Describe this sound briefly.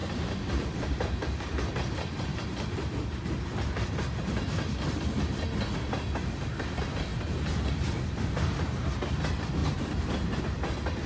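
Freight cars of a long freight train rolling past close by: a steady clickety-clack of wheels over the rail joints over a continuous low rumble.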